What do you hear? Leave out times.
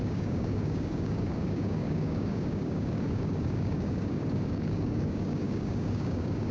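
Light propeller aircraft in flight: a steady engine-and-propeller drone mixed with a strong rush of slipstream wind over a wing-mounted camera, unchanging throughout.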